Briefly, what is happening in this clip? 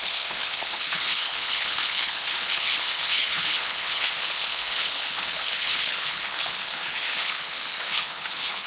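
Chopped tomatoes, sweet peppers, onion and scallion sizzling in hot vegetable oil in a pot, stirred with a wooden spoon.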